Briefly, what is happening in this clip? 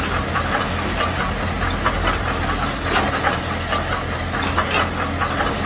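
Radio-controlled CAT toy bulldozer running steadily as it crawls over dirt, a continuous low hum with a dense mechanical rattle over it.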